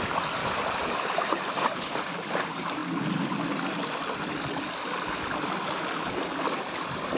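Shallow floodwater sloshing and splashing: a steady rush of water with many small irregular splashes.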